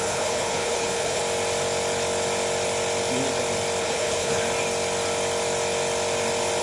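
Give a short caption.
Small handheld electric rotary tool running at a steady speed with an even, unchanging whine while working on a resin figure.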